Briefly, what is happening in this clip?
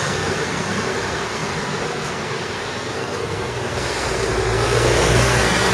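Motor vehicles passing close by on the street.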